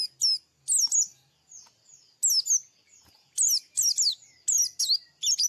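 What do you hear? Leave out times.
White-eye (pleci) singing.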